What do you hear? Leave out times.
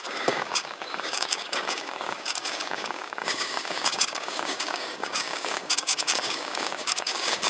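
Footsteps scuffing on a sandy dirt track at a steady walking pace, with light rustle from clothing and the handheld camera.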